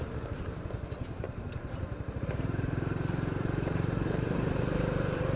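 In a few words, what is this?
motorcycle engine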